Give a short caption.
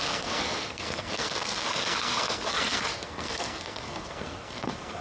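Canvas wall-tent fabric rustling and crinkling as it is handled.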